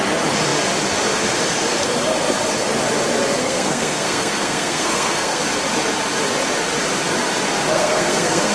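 Steam locomotive venting steam: a loud, steady rushing hiss that holds without a break.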